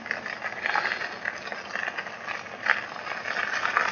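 E-bike tyres rolling over fine gravel: a steady crackling crunch with many small scattered ticks.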